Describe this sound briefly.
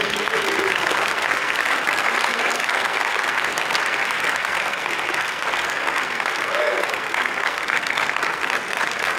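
A large theatre audience applauding.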